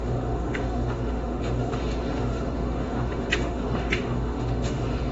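Soft, wet chewing and mouth sounds from a mouthful of food, with a few faint clicks, over a steady low room hum.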